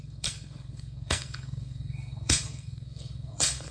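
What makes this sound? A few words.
hoe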